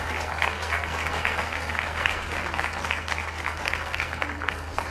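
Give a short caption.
Ringside crowd applauding a group winner as it is presented.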